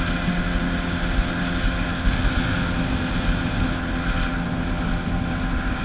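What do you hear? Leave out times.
15 hp outboard motor pushing a small boat at a steady cruise, with water and wind hiss.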